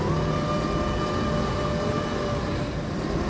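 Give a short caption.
Steady road and engine noise of a car driving, heard from inside the cabin.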